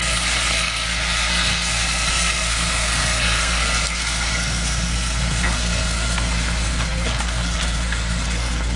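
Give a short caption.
A steady, loud, low mechanical hum, like a motor or fan running without change.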